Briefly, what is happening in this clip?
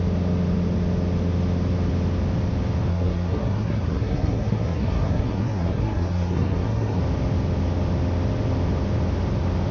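Piper Warrior II's four-cylinder Lycoming engine and propeller running at a steady in-flight drone, heard from inside the cabin.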